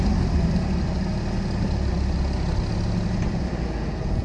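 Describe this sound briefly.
Trackmobile 5TM rail car mover's Hercules G-3000 engine running at low speed.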